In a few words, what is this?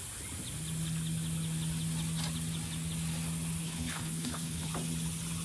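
trolling motor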